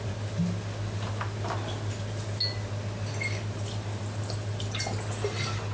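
Cognac poured from a bottle into a glass bowl of barbecue sauce: a faint trickle and drips of liquid, with a few small ticks, over a steady low hum.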